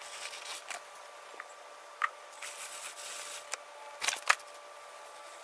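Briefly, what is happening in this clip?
Paper towel rustling and scattered light clicks and taps as gear oil is worked onto a motorcycle drive chain, over a faint steady hum.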